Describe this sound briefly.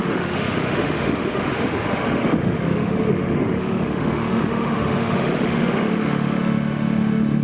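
Lockheed C-130 Hercules's four turboprop engines and propellers running as it rolls along the runway: a loud, steady drone with a pitched hum.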